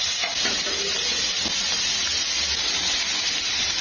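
Smash-burger beef patties sizzling in hot oil in a frying pan: a steady, even hiss.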